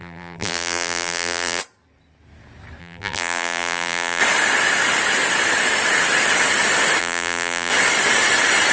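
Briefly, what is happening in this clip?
Compressed air blasting out of a truck's air tank drain valves with a loud hiss as they are pulled open.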